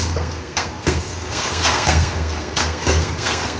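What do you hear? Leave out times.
Hexagonal wire mesh rattling and clinking as it is pressed and squeezed by hand into a basket shape.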